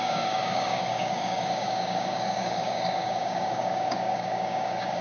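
VFD-driven Chinese CNC router spindle spinning down as it is switched off: a steady hum and hiss with a faint high-pitched whine that cuts off about four seconds in.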